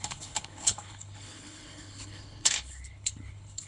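Small clicks and taps of a metal screwdriver against the screws and alloy housing of a chainsaw's oil-pump cover, with a sharper knock about two and a half seconds in.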